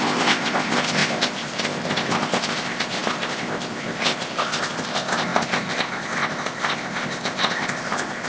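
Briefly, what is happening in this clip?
Hailstones pelting a roof and the ground in a dense, steady clatter of many sharp hits.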